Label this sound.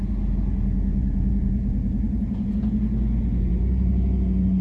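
vehicle engine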